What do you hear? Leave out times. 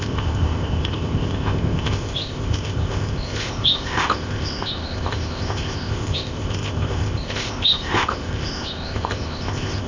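Small birds chirping now and then, short high chirps scattered across a steady low background hum, with soft stirring of a thick floury mixture in a glass bowl.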